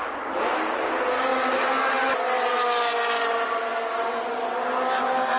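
Historic sports racing cars passing at speed, several engines running at high revs together, their notes sliding a little in pitch as the cars go by. The sound changes abruptly about two seconds in, and again at the very end.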